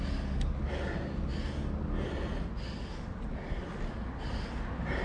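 Cyclist breathing hard and fast: rhythmic panting breaths, a little under two a second, from the effort of pedalling up a steep grade.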